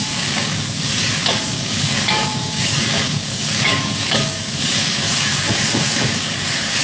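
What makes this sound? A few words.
stir-frying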